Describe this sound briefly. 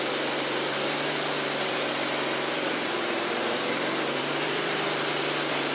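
Wood-Mizer LT15 portable band sawmill running steadily as it saws through a hard maple log, the engine drone under a high hiss of the band blade in the wood.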